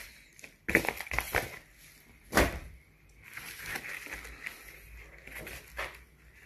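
White padded mailer envelope rustling and crinkling as it is handled, with a few sharp clicks; the loudest comes just before the middle.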